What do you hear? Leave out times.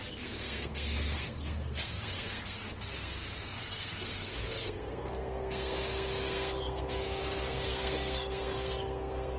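HVLP spray gun hissing as paint is sprayed on in passes.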